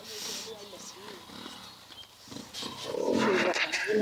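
Indistinct voices of people talking at a distance, with a louder, rougher voice rising near the end.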